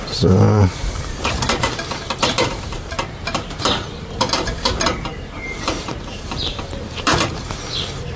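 Hands tying butcher's twine around a raw, marinated joint of veal on a wire rack over a metal pan: a run of irregular small clicks and rustles.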